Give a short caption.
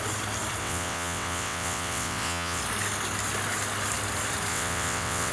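Steady background noise: an even hiss with a constant low hum underneath, with no distinct calls or knocks standing out.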